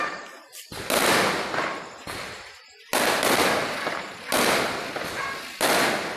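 Diwali firecrackers going off one after another: loud sharp bangs every second or two, about four of them, each trailing off over a second or so.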